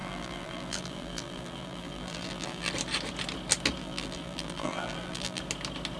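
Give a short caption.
Craft knife cutting through a plastic strip to split it in half, in a long run of quick scraping strokes with a few sharp clicks, over a steady low hum.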